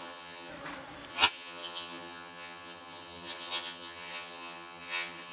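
A kitchen knife chopping raw frog meat on a wooden chopping block: one sharp knock of the blade on the wood about 1.3 s in and another near the end, with a few lighter taps between. A steady insect buzz runs underneath.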